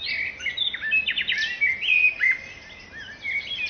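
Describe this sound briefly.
Birds chirping and singing.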